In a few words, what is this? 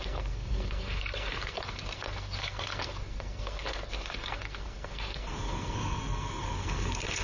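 plastic wrapper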